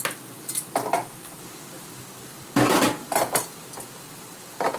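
Kitchen utensils and dishes clinking and clattering as they are handled, a series of short sharp knocks with a louder cluster about three seconds in.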